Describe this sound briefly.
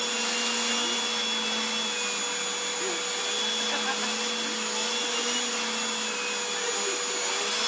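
Vacuum cleaner running, its hose nozzle working over carpet: a steady rushing drone with a whine that wavers up and down in pitch.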